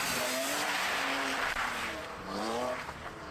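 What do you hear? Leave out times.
A car drifting.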